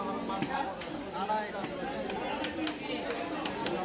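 A heavy knife chopping through a queen fish head on a wooden chopping block: several sharp knocks, irregularly spaced and mostly in the second half. Steady chatter of voices runs underneath.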